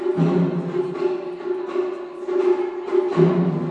Falmouth University, Penryn Campus, Treliever Road, Penryn, Cornwall, UK - Taiko Demonstration
There was a man demonstrating Taiko drumming in the Performance Centre (Falmouth University). Recorded from 2 floors down through the building.